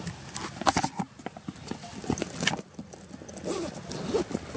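Handling noise: irregular clicks and knocks with rustling as a camera is moved about and set down while a bag is searched.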